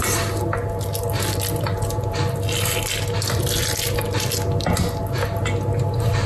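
Hands squeezing and scooping a wet grated-carrot fritter mixture in a metal bowl, making soft squishing and rustling, with a faint knock at the start and another about four and a half seconds in.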